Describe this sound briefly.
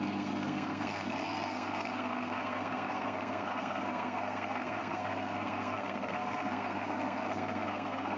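Milling machine running a boring head that is cutting a hole in a 6061 aluminium billet block: a steady machine hum with cutting noise.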